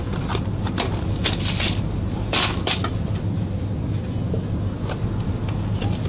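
Supermarket background: a steady low hum with scattered clicks and knocks of goods and fittings being handled. The loudest are a sharp knock at about a second and a half and a pair of knocks about two and a half seconds in.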